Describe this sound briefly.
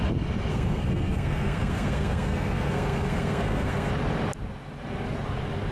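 Steady low background rumble of an open-air arena with a faint steady hum.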